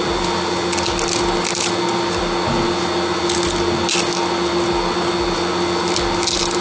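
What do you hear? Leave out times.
Hands patting and pressing toasted ground rice onto salted fish in a plastic tub: faint soft squishes, rustles and small clicks scattered through, as the fish are coated for fermenting into pla ra. A steady low hum runs underneath.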